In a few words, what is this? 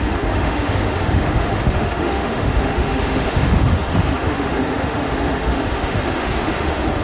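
truck engine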